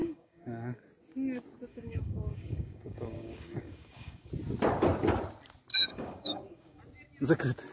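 Indistinct voices of people talking, with a sharp, ringing click a little after five and a half seconds in.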